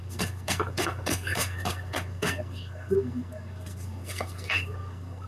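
Slips of paper being handled and unfolded by hand: a quick run of crisp crackles and snaps, then a few scattered ones, the loudest about four and a half seconds in.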